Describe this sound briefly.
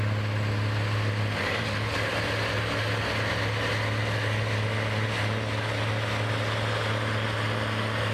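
A street semi truck's diesel engine pulls a weight-transfer sled under heavy load with a loud, steady drone.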